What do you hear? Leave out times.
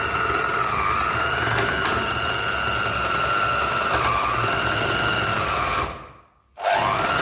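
Electric hand mixer running with a steady whine as its beaters cream butter and sugar in a steel bowl, the pitch wavering up and down.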